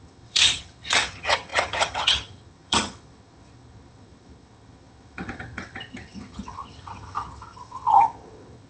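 Metal screw cap of a green glass soju bottle twisted open: a sharp crack as the seal breaks about half a second in, then a quick run of clicks and one more click. Then soju is poured from the bottle into a glass tumbler, splashing and gurgling softly.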